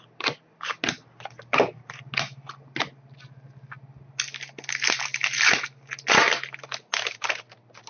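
Hockey trading cards being flicked and laid down one at a time with sharp snaps, about every half second. Past the halfway point comes a longer burst of crinkling from a foil card pack wrapper, then a loud snap and more crinkling.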